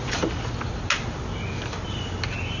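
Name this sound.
cordless drill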